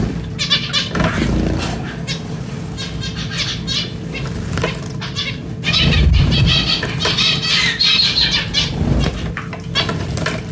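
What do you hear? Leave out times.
Zebra finches bathing in a pet water fountain: bursts of rapid wing-fluttering splashes in the water, coming and going several times, with a few dull thumps. A faint steady hum runs underneath.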